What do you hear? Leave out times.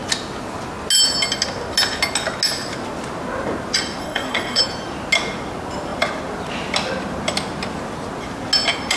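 Metal tools clinking and clicking irregularly against fittings on the 1.3 Multijet diesel's injector fuel lines as air is let out of the fuel system, which holds air after the engine swap and keeps the engine from starting.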